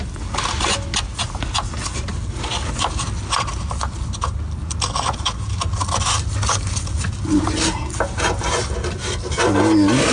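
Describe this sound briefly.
Handling noise from hands and the Kostal sleeve removal tool being worked onto the 6R80 transmission's connector sleeve: rubbing and scraping with scattered small clicks over a low steady hum.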